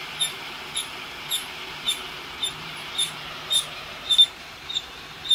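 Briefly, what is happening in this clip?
Homemade drum coffee roaster running: a stainless flour sifter full of beans turned by a cordless right-angle drill, under a blowing heat gun.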